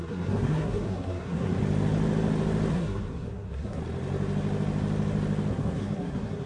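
Aircoupe light aircraft's piston engine running, swelling in loudness, easing off briefly about three seconds in, then swelling again and fading away near the end.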